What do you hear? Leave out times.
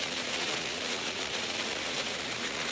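Honda CBR954RR's inline-four engine running hard on track.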